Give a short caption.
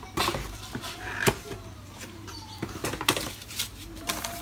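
Cardboard packaging and plastic-bagged accessories being handled and lifted out of a box: irregular rustling, light scrapes and small knocks.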